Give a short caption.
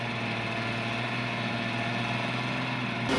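Farm tractor diesel engines from a FIAT 1380 DT and a John Deere 5090M, working steadily under load while pulling ploughs through wet, muddy ground.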